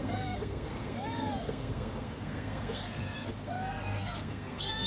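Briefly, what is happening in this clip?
Young kittens mewing, a series of short, high-pitched mews that rise and fall in pitch, about seven or eight of them.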